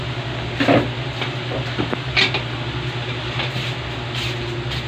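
Lit gas stove burner running with a steady low hiss and hum, with a few short light knocks about one, two and two and a half seconds in.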